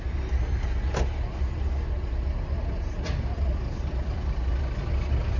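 Steady low engine rumble of motor vehicles moving at walking pace, with two faint clicks about one and three seconds in.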